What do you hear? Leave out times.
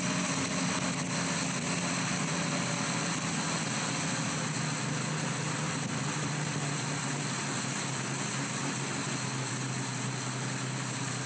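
Nissan L-series straight-six with a home-made crossflow cylinder head, breathing through six Keihin FCR carburettors with open velocity stacks. It idles.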